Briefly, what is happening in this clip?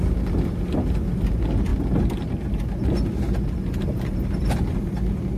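Pickup truck engine running steadily under way on a rough dirt track, with scattered knocks and rattles from the truck jolting over bumps.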